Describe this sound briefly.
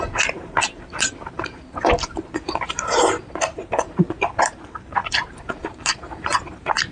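Close-miked ASMR eating: a person chewing a meal of fish curry, fried fish, rice and salad.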